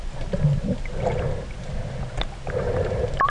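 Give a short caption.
Muffled underwater sloshing and gurgling heard through a submerged action camera, with short swishes and knocks.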